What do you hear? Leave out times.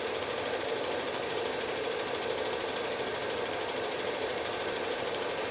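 Cine film projector running: a steady, rapid mechanical clatter that does not change.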